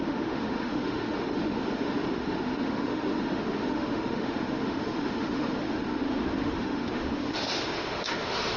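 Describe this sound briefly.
Ramen broth boiling hard in a wide shallow pan, with a few sharp clacks of chopsticks and utensils against the pan.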